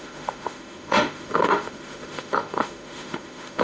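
Handling noise from a spin mop's plastic head and microfiber pad: one sharp plastic click about a second in, then a quick pair of clicks and a few softer knocks and rustles.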